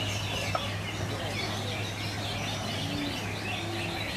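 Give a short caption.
Several caged cucak ijo (green leafbirds) singing at once in a crowded contest field: a dense, continuous mix of rapid chirps and whistled phrases. A steady low hum runs underneath.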